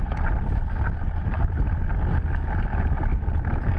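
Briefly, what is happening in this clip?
Steady rumble of a mountain bike's knobby tyres rolling fast over a dirt and leaf-litter forest trail, mixed with wind buffeting the microphone.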